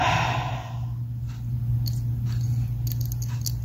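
A woman's deep breath let out through the open mouth, a breathy exhale lasting about a second, followed by a few faint clicks.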